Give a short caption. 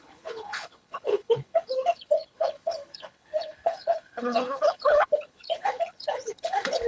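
Aseel hens clucking.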